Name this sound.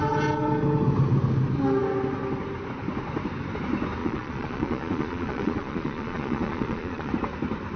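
train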